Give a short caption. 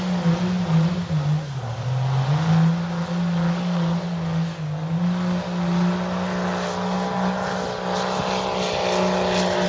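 Diesel pickup truck engine running at full throttle under heavy load as it drags a weight-transfer pulling sled.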